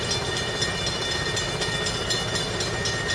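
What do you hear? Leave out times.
Railroad crossing warning bell ringing steadily and fast, as the crossing signals flash for an approaching train.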